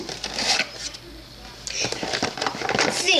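Cardboard toy box being handled and opened: crinkling, rustling and light clicks of the packaging, with a short lull about halfway through.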